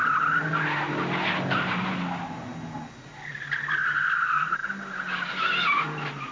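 Car tyres squealing: a screech at the start and a longer, wavering one from about three and a half seconds in, over the low drone of car engines.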